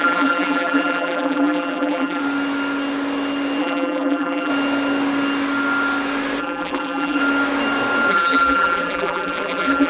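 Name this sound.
motor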